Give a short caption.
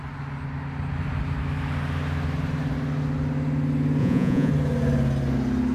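A motor vehicle going past on the road.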